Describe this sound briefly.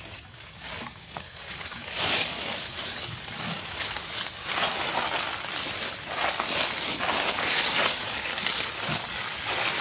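Steady high-pitched insect drone throughout, with rustling and crunching of dry leaf litter as a macaque moves over it during the first two-thirds.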